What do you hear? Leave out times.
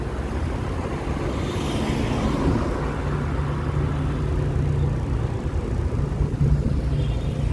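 Road vehicle noise while riding along a city avenue: a steady low engine hum that shifts in pitch.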